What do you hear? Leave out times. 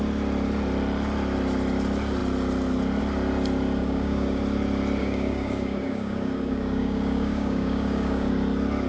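Can-Am Outlander XMR 850 ATV's V-twin engine running steadily while riding.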